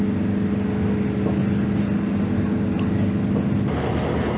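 Diesel locomotive running steadily, a droning hum; about four seconds in the sound turns rougher and noisier.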